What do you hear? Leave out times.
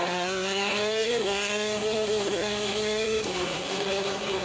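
TM K9C 125 cc two-stroke shifter kart engine at racing speed, heard from the kart itself.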